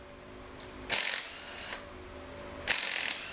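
Handheld power tool spinning camshaft bearing cap bolts loose, in two bursts of just under a second each, about a second and a half apart.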